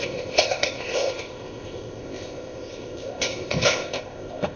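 Metal clinks and knocks of a tin can against a steel wok as cans are emptied into it: a few sharp clinks about half a second in, a quieter stretch, then several more near the end.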